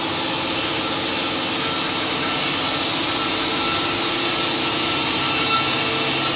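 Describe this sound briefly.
Wood-Mizer WM3500 thin-kerf band headrig sawing a log: a steady hiss with a faint hum from the machinery.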